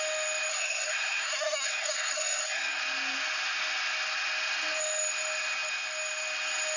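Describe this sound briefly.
A CNC router's 0.75 kW spindle with a 2 mm end mill machining aluminium angle. It gives a steady high whine over dense cutting noise.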